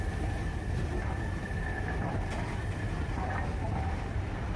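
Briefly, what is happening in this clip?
Two coupled steam locomotives, a BR Standard Class 2MT 2-6-0 and a BR Standard Class 5MT 4-6-0, moving slowly past at close range.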